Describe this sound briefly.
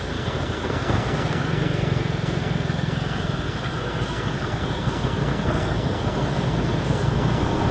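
Motor scooter riding in city traffic: its engine running steadily, with road and traffic noise around it, behind a city bus.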